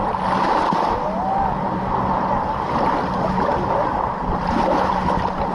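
Small sea waves washing steadily on the shore.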